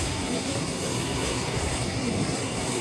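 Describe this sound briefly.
Container flat wagons of a long freight train rolling steadily past at close range: continuous wheel-on-rail running noise with the rattle of the wagons.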